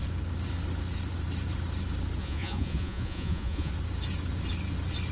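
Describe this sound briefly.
A diesel engine of heavy equipment idling steadily: a loud, unchanging low hum, with faint voices and a few brief squeaks over it.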